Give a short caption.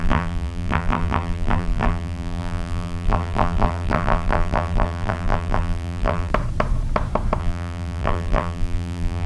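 Chalk tapping on a blackboard as a diagram is written.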